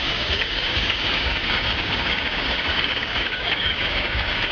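1916 Erie Type B steam shovel working under steam: a steady hiss of steam over a low, uneven chuffing from its engines as the boom swings.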